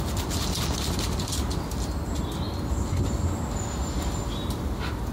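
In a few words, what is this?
dog claws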